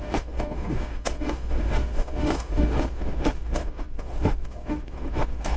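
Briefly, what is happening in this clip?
Crushed ice being bitten and chewed close to the microphone: a dense, continuous crackle of small crunches.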